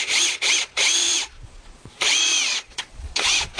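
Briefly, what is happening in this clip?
Cordless drill run in bursts: a few quick blips.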